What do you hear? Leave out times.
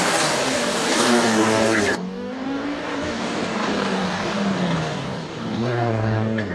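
Audi Sport quattro rally car's turbocharged five-cylinder engine revving hard at speed, its pitch climbing and dropping repeatedly with gear changes, over several separate passes that change abruptly from one to the next.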